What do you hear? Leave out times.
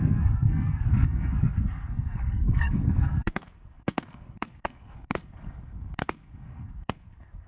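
A large flock of geese honking and calling overhead.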